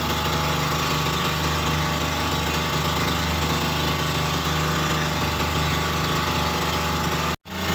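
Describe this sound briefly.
Engine of a bangka outrigger boat running steadily underway, a constant drone.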